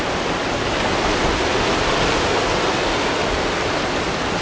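Small sea waves washing and breaking over a rocky shore: a steady, even rush of surf with an uneven low rumble underneath.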